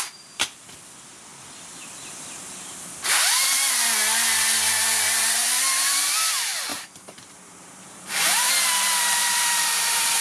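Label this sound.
chainsaw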